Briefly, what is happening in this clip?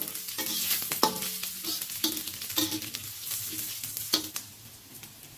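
Metal spatula scraping and clinking against a wok while aromatics sizzle in hot oil, the clinks ringing briefly.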